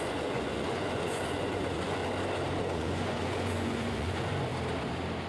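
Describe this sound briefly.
JR West Series 87 Twilight Express Mizukaze diesel-electric hybrid train passing close by. Its engine hum is heard as it approaches.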